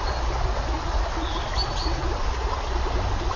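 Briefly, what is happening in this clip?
Creek water running steadily over rocks, with scattered short, high bird chirps.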